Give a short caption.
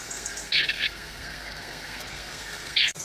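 Grey partridges calling.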